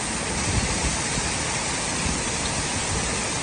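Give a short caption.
Water cascading in a sheet from the rim of a mushroom-shaped fountain and splashing into its tiled basin: a steady rushing splash.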